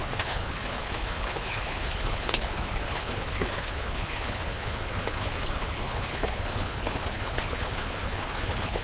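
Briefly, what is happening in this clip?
Light rain falling steadily in woodland, with scattered single drops ticking close by over an even hiss, and a steady low rumble underneath.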